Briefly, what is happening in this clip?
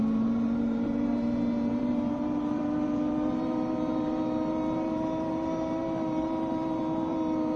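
Interior of a BMC Procity city bus (Cummins ISB6.7 diesel, ZF Ecolife automatic) under way, dominated by the humming drone of its fans.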